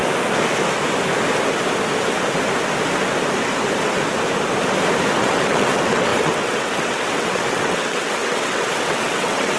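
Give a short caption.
River water spilling over a low dam and churning into whitewater below: a steady, loud rush.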